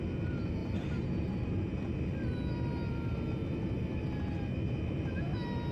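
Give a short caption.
Steady cabin rumble of airflow and jet engines inside an Air India Boeing 787 Dreamliner descending on approach.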